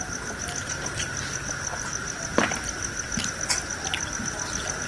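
A cricket chirping steadily in rapid even pulses, with soft wet clicks and smacks from rice and curry being mixed by hand and eaten, the most distinct a little past halfway.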